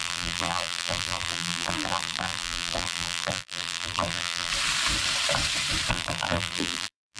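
Sliced onions, fingerroot and pounded chilli-garlic paste frying in hot oil in a non-stick wok, sizzling steadily, with a wooden spatula scraping and knocking against the pan as they are stirred. The sound cuts out briefly near the end.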